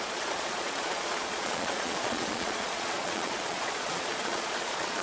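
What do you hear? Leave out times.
Steady rain throughout.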